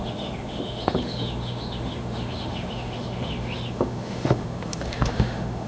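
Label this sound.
bird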